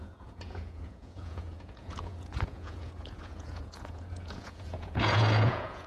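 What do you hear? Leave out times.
A Bedlington terrier eating cubes of homemade duck terrine treat from a plate: scattered small clicks and chewing noises over a faint steady hum.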